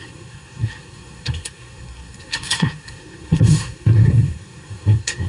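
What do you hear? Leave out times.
Scissors and small pieces of play dough handled on a tabletop: scattered light taps and clicks with a few soft thuds.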